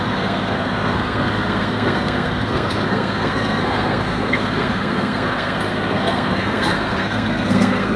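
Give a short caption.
John Deere 5055D tractor's three-cylinder diesel engine running steadily under way, heard from the operator's seat.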